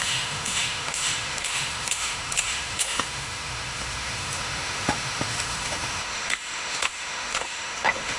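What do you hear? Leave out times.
Sharp metallic clinks and taps, metal striking metal with a short high ringing after each strike.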